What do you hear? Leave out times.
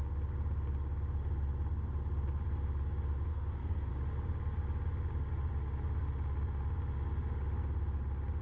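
Cessna F150L's four-cylinder Continental O-200 engine and propeller running steadily in flight, heard inside the cabin.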